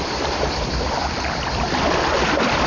Troulos Beach, Skiathos, Greece - Troulos Bay Beach Skiathos Greece
Waves lapping around my feet. Quite a bit of wind noise but I was in a paradise. Tascam DR-40x
Αποκεντρωμένη Διοίκηση Θεσσαλίας - Στερεάς Ελλάδος, Ελλάς, 24 June, 15:30